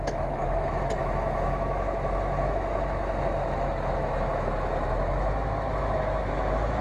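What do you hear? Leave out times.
GAZ-66 army truck's engine running steadily, with a deep rumble, while the truck sits stuck in icy mud.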